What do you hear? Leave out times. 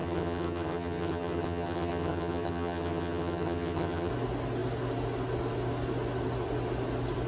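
Steady low hum with an even hiss underneath, unchanging throughout: background room noise, with no distinct sound from the work in hand.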